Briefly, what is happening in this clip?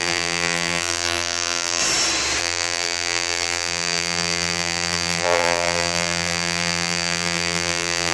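Steady, loud whooshing hiss, like a blower running.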